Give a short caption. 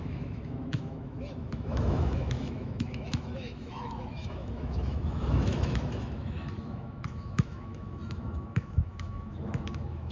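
Soccer ball being kicked and dribbled on grass: short sharp thuds scattered throughout.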